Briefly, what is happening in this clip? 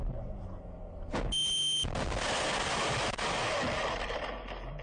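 A car's engine running and revving.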